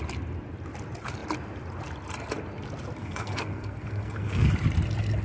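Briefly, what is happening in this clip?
Water trickling and dripping as a heavy, bag-wrapped magnet fishing catch is hauled up out of the water, with scattered clicks and knocks of handling over a low steady rumble.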